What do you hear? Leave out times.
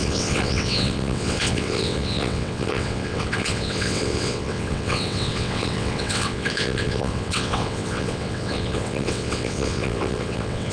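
Close-up eating sounds: wet chewing and mouth noises with scattered sharp clicks.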